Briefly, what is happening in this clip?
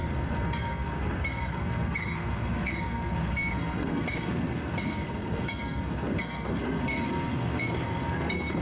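GE C39-8 diesel locomotive blowing its air horn in the grade-crossing signal: long, long, short, long, a chord of several notes.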